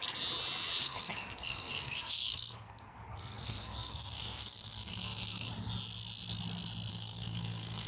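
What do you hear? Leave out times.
Cicada giving a loud, high buzz in long bursts that cut off and restart abruptly, the protest buzz of a cicada caught and played with by a puppy.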